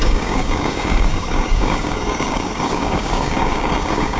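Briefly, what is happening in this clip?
Wind buffeting the microphone in a steady low rumble.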